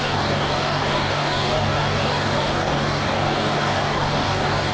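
Steady low hum with an even hiss under it: room background noise such as a running fan or appliance, unchanging throughout.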